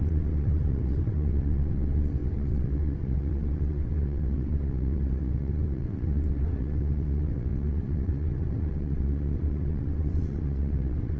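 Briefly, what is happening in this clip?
Cabin noise of an Airbus A321neo on approach with flaps extended: a steady, loud low rumble of engines and airflow.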